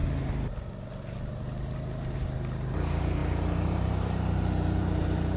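Engine of an amphibious ATV running steadily as it drives through a pond, a low, even drone that drops back about half a second in and returns louder about two and a half seconds in.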